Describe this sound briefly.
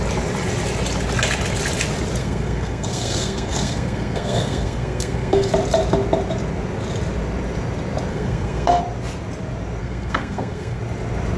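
Soaked rice being tipped and scooped into a metal pot of simmering beef broth.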